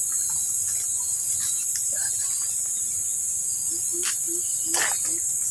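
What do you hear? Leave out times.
Steady, high-pitched chorus of insects such as crickets or cicadas, with scattered footsteps and rustles in dry grass and leaf litter.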